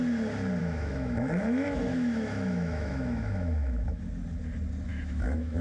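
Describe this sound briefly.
2020 Toyota GR Supra revved at standstill through its HKS exhaust with the bimodal valve open, a deep, throaty note.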